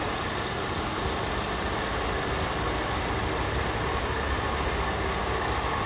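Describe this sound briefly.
Scania R440 tractor unit's 440 hp turbocharged diesel engine idling steadily, with a thin steady whine above the rumble.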